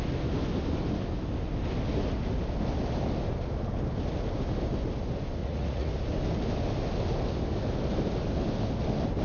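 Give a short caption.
Steady wind rumble on the microphone of a camera on a moving car, a constant deep noise with no breaks.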